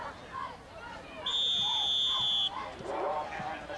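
A referee's whistle sounds one steady, high blast of about a second, over crowd murmur.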